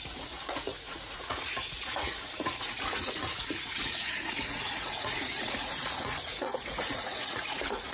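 Tap water running while raw ribs are scrubbed by hand with lemon in a bowl or sink, with irregular wet splashes and knocks of meat against the bowl.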